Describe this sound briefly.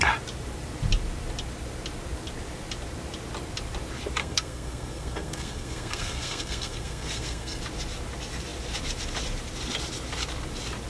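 A few short hisses of aerosol spray into the Dual 1228 turntable's mechanism and a thump.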